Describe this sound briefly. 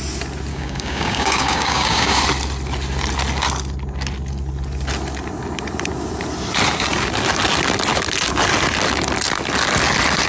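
Plastic zip-top bag crinkling as dry ramen noodles inside it are crushed by hand.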